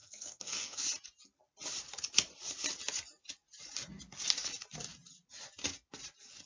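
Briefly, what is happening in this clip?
Corrugated cardboard being folded and creased by hand: a run of irregular scraping and crinkling noises.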